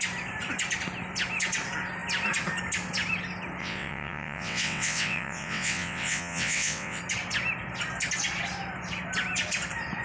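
Small birds chirping again and again in quick, short notes, over a steady low hum.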